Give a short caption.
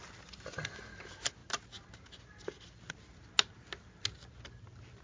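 Hard plastic blind parts being handled and clipped.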